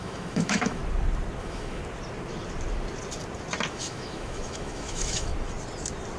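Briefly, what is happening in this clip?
A few sharp clicks and knocks.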